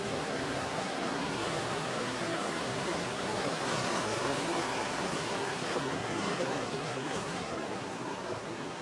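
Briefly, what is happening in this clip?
Ocean surf after a storm, breaking and washing over rocks: a steady rush that swells as each wave comes in and eases between them.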